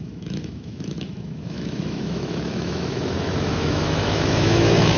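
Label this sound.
mini bike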